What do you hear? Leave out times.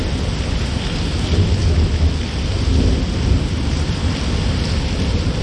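Steady rain falling on a city street, an even hiss over a low rumble, with a faint steady hum underneath.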